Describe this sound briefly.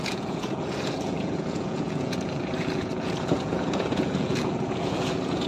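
Outrigger fishing boat's engine running steadily, mixed with wind and sea noise, with a few short knocks or splashes.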